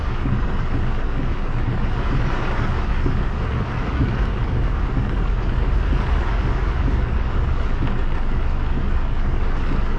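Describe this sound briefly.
Heavy rain drumming on a car's roof and windshield, heard from inside the moving car, over a steady low rumble of the car on the wet road.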